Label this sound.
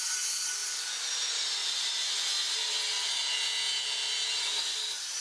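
angle grinder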